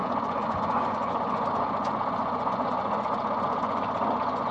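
Boat motor idling steadily.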